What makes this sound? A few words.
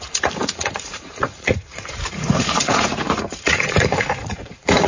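rocks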